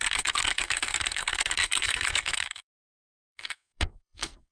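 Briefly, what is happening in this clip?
Computer keyboard typing.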